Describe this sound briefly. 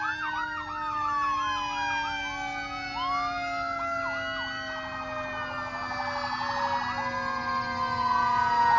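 Passing emergency vehicles: first a low vehicle rumble.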